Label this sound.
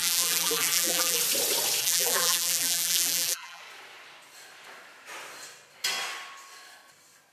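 faucet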